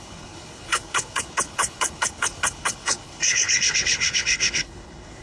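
A small wild animal calling: about a dozen sharp chips at roughly four or five a second, then a fast, high rattle lasting about a second and a half.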